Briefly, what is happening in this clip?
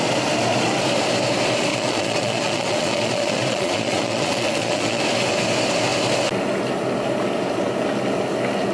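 Oil sizzling as starch-coated fish strips deep-fry in a small pot.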